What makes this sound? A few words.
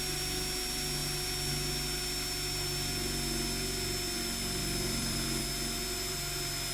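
drill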